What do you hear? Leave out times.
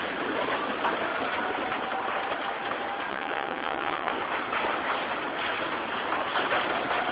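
Tsunami floodwater rushing through a town, a loud steady noise of churning water with crackling and crashing debris.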